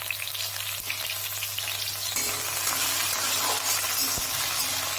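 Chopped tomato and curry leaves sizzling and crackling in hot oil in a metal kadai, growing louder about halfway through. A steel spatula clicks and scrapes against the pan as it is stirred.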